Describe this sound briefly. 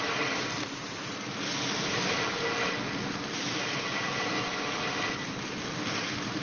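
Flux-cored arc welding on a vertical (3G) carbon-steel plate: the arc crackles and hisses steadily.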